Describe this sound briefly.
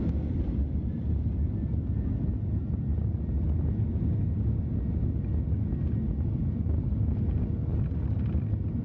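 Inside the cabin of a Boeing 737-800 on its takeoff roll: the CFM56 jet engines running at takeoff thrust and the wheels rumbling on the runway. The noise is loud, steady and deep.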